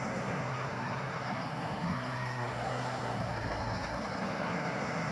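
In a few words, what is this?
tractor engine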